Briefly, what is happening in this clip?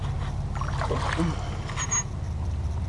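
Steady low rumble of water and wind around a small kayak.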